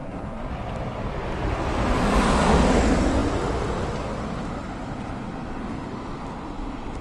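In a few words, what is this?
truck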